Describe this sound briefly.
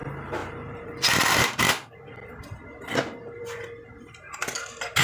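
Cordless power driver with a socket bit running in short bursts, driving the bolts of a home-made angle-grinder cut-off stand.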